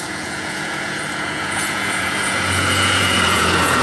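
A motor vehicle approaching, its engine growing steadily louder, with a low steady hum coming up over the last couple of seconds.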